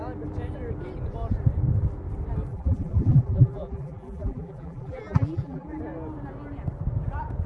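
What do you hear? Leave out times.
Distant shouting of players on a soccer field.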